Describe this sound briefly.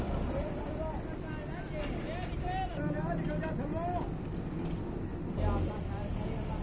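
Tractor diesel engine running steadily under load as it pulls a stalled road roller on a chain to tow-start it, with men shouting over it.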